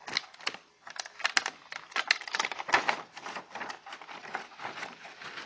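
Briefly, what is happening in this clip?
A toy figure's clear plastic blister pack crinkling and crackling in quick, irregular clicks as it is handled and pulled open.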